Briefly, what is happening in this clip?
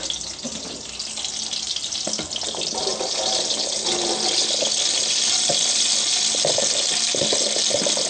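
Chopped onion sizzling as it is tipped into hot oil in a large metal stockpot.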